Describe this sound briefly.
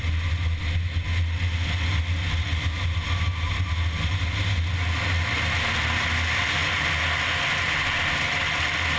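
Mini car driving along a winding road: a steady low engine drone with a hiss of wind and road noise over it.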